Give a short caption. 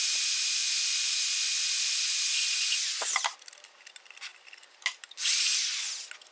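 Corded electric drill running as its bit bores holes through the thin wall of a clear plastic specimen container.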